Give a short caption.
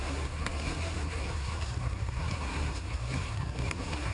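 Yamaha dirt bike engine running hard along a rough trail, revving up and down with the throttle and briefly dropping off a few times, with clattering and scraping from the bike over rocks and brush.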